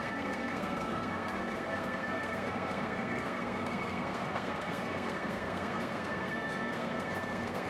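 XGJ850 vertical ring-die sawdust pellet mill running steadily while making pellets: a constant mechanical din with a steady high whine of several tones and light scattered ticking.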